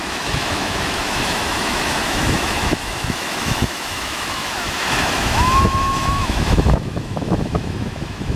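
Ocean surf breaking and washing up the shallows, with wind buffeting the microphone. A brief high held tone sounds about five and a half seconds in.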